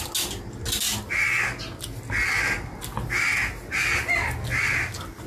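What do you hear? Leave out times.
Crow cawing over and over.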